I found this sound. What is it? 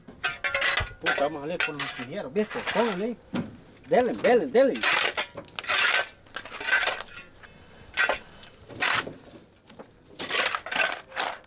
Soundscapes > Urban
Obrero trabaja con pala Honduras
A person digs with a shovel in San Juancito, Honduras. In the late 19th century, it was one of the most important silver and gold mining centers in Central America, operated by a New York-based company.
construction, field-recording, honduras, PERCUSIVE, shovel, tegucigalpa, worker, working